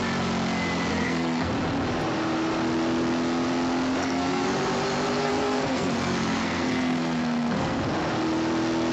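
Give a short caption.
Late model stock car's V8 engine heard from inside the cockpit at racing speed, very loud.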